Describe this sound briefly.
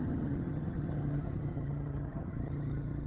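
Husqvarna FE 501's single-cylinder four-stroke engine through an FMF full exhaust system, ridden along. The revs rise and fall again and again as it accelerates and changes gear.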